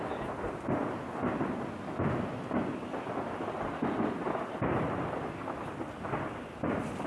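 Aerial firework shells bursting in a rapid, irregular series of bangs, about one or two a second, each trailing off in a rolling echo.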